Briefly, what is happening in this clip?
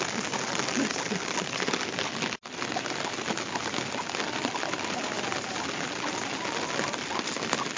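Steady rain falling and pattering on surfaces.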